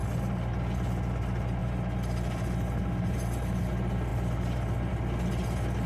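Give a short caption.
Tracked skid loader's engine running steadily as the machine drives along, heard from inside its cab.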